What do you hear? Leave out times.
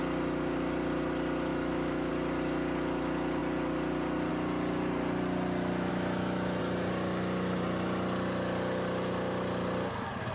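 Small petrol engine driving a high-pressure water mist pump, running steadily under the hiss of the mist jet.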